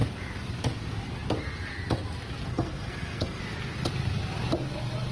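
A knife chopping through fish on a cutting board in steady, evenly spaced strokes, about three every two seconds, over a steady low hum.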